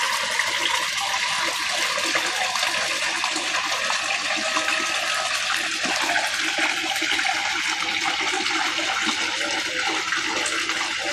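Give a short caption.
Steady splashing and trickling of water from a garden pond's small waterfall.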